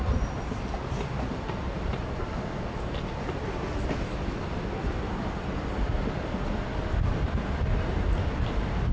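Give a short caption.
Steady low rumble of city street traffic.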